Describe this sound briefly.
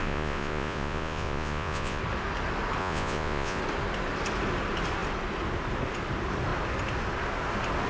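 Wind buffeting a GoPro 10's microphone on a moving bicycle, mixed with road and traffic noise: a steady, dense rush heaviest in the low end.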